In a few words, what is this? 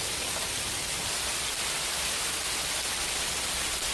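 rain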